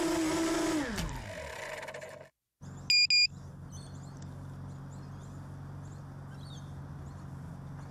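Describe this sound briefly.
Motors and propellers of a ZMR250 racing quadcopter whining in flight, the pitch wavering with the throttle.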